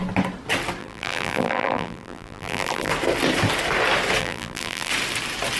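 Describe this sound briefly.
Unboxing handling noise: bubble wrap and plastic packaging rustling and crinkling.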